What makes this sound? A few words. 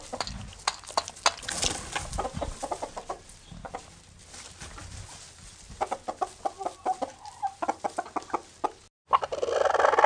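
chicken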